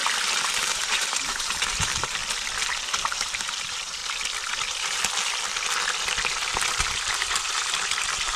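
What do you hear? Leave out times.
Trout frying in a pan of hot oil.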